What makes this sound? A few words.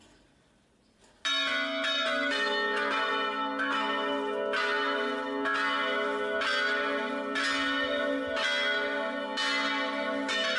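church bell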